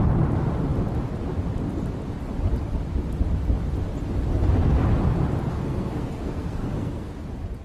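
Thunder rumbling over rain: a deep roll that comes in suddenly at the start, swells again about four and a half seconds in, and fades out near the end.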